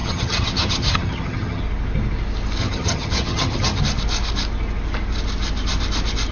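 Tomatoes being grated on a stainless steel box grater: runs of quick rasping strokes, about six a second, with short pauses between the runs.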